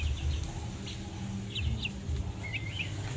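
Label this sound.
chicken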